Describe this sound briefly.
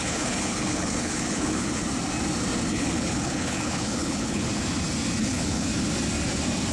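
Boeing 757-200 twin turbofan jet engines at taxi power.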